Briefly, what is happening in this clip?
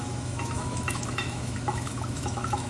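Water dripping and splashing in a stainless-steel kitchen sink, with many small irregular splashes and light knocks of a plastic cup as a toddler plays in the water.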